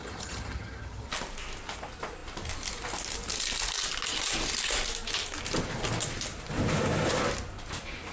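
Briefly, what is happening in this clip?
Foil wrapper of a Donruss Optic football card pack torn open and crinkled by hand.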